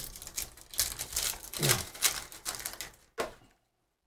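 A foil trading-card pack of 2023 Panini Phoenix football is torn open and crinkled by hand, a run of crackling rips that stops about half a second before the end.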